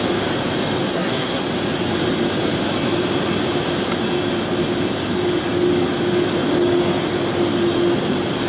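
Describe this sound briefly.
Jet engines of an Airbus A330-300 on final approach, running steadily.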